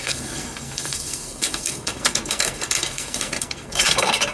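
A paper sachet of vanilla sugar being handled and tapped as it is emptied into a pot: a run of small sharp clicks and crinkles, with a denser rustle near the end.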